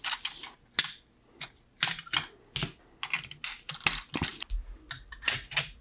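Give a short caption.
LEGO plastic bricks and parts being handled and pressed together by hand: irregular plastic clicks and clatter.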